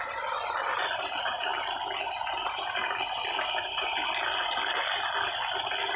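Tuna roe curry simmering in a frying pan, its thick sauce bubbling with a faint, steady crackle. It cuts off abruptly near the end.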